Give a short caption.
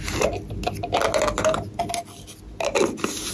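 Small pink plastic case being handled and worked open by hand: a run of sharp plastic clicks and crackles.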